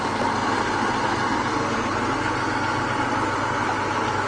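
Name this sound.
coffee grinder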